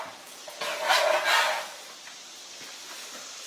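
Chopped Swiss chard scraped off a metal scraper into a hot electric skillet with water in it, sizzling and hissing in two bursts, the louder one about half a second in, then settling to a faint steady hiss.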